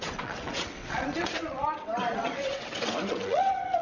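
Gift wrapping paper being torn open by hand in a quick series of rips, with voices murmuring, and an excited "Woo!" near the end as the gift is uncovered.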